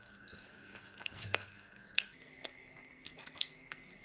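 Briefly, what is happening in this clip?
A person biting into and chewing a murg methi malai chicken leg piece, with many short wet clicks and crunches scattered throughout.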